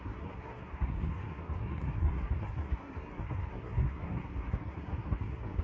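Low, uneven rumbling background noise with no speech.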